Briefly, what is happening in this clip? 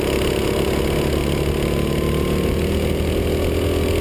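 Racing kart engine recorded onboard, running hard at full throttle.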